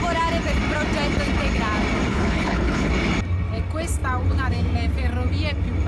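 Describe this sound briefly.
Indistinct chatter of many passengers inside a moving train carriage, over the train's running noise.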